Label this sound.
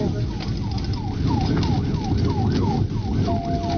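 police siren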